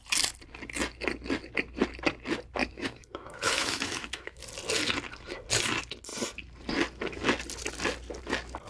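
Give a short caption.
Close-miked crunching and chewing of crispy deep-fried breaded food: dense, sharp crackles in repeated bouts.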